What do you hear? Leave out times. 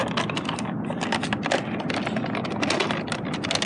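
Irregular plastic clicks and rattles of a Nerf blaster being handled and loaded by hand, with a few sharper snaps.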